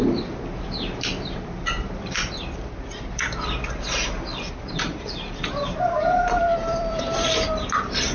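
A rooster crows once, a single held call of about two seconds starting some five and a half seconds in. Scattered faint clicks of a man eating from a bowl with his fingers run throughout.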